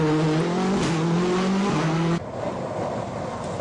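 Rally car engine at high revs, its pitch held nearly steady with a small rise and dip. A little over halfway it cuts off abruptly to a quieter, even noisy hiss.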